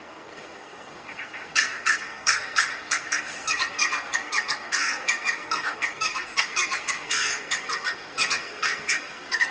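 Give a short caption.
Western jackdaws calling.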